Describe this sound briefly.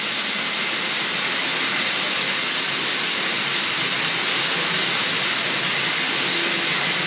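Model trains running on a layout's track.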